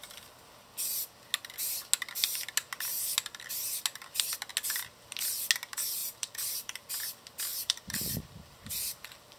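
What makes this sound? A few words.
spray paint can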